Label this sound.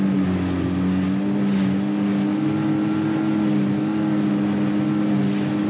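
outboard motor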